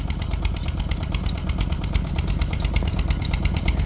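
An engine running steadily nearby, a rapid, even chugging beat over a low rumble.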